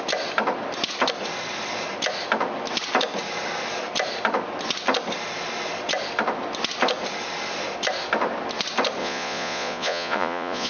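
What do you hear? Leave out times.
Automatic syringe labeling machine running: a steady mechanical whir with constant clicking and clatter as syringes are fed through and rolled past the labeling rollers.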